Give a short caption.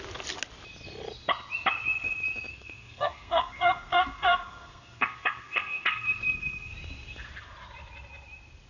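Wild-turkey yelping.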